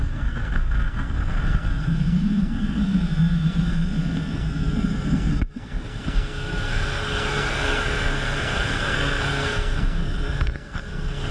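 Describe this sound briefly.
Powerboat running fast: a steady low engine drone under the rush and spray of churning wake water, with wind on the microphone. The sound cuts out briefly a few times.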